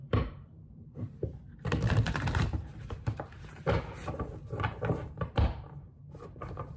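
A Light Seers Tarot deck being shuffled by hand: a quick run of rapid card clicks about one and a half seconds in, then scattered card ticks, with three sharper knocks spread through.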